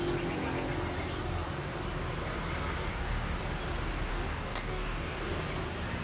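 Steady street traffic, with two sharp clacks: one just after the start and one almost five seconds in, as a move is played on the xiangqi board.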